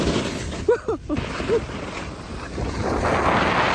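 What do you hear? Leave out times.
Wind noise on a phone microphone while skiing.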